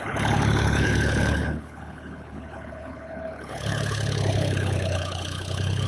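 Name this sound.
tractor engine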